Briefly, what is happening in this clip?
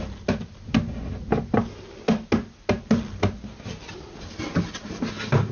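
Light knocks and clicks from a clamped plywood drawer box being handled and tipped up on end on a workbench: wood and bar clamps bumping, about ten separate knocks.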